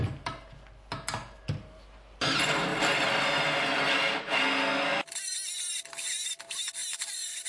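Cordless drill running for about three seconds, drilling into a wall. Before and after it come scattered clicks and knocks of handling, and a last hacksaw stroke is heard right at the start.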